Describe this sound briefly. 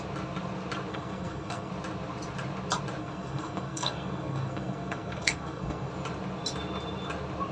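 Marinated chicken pieces mixed by hand in a stainless-steel bowl: scattered sharp clicks and taps as fingers and meat knock against the steel, over a steady low hum.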